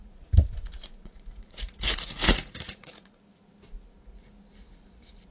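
A stack of trading cards handled and flipped through by hand: scattered small clicks of cards, a sharp knock about half a second in, and a louder rustle of cards sliding over one another a little before the middle.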